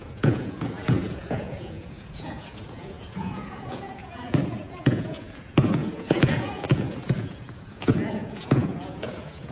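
Basketball bouncing on a concrete court: about a dozen thumps in irregular runs, a few close together near the start and a longer run in the second half, with voices.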